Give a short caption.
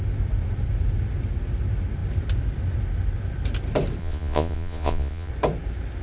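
Engine and road rumble heard from inside a VW Caddy van's cab as it drives slowly into a car park.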